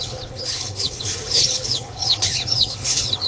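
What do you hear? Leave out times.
A flock of small birds chirping.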